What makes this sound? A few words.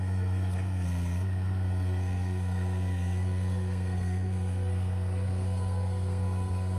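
mini skid steer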